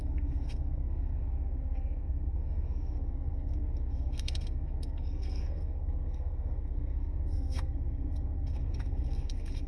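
Steady low rumble of a car's interior, with faint scattered crinkles and ticks from a paper candy packet and candy stick being handled.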